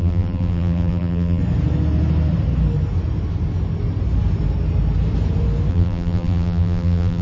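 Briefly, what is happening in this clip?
Cabin sound of a VDL SB200 Wright Pulsar 2 single-deck bus under way: a continuous low engine and road drone with a faint whine that shifts slightly in pitch, and a few short knocks and rattles from the body.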